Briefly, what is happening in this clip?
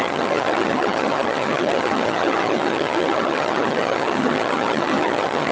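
Rushing water of a small cascade pouring over boulders into a rocky river pool, a steady unbroken noise.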